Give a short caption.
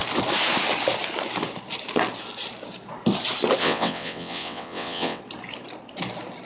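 Water-filled plastic fish bags being handled and lifted: plastic crinkling and water sloshing in uneven bursts.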